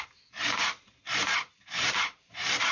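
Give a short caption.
Kitchen knife slicing a red onion on a plastic chopping board.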